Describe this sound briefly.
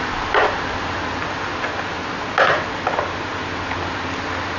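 Irregular knocks, taps and clatter of hand tools and parts being handled during repair work.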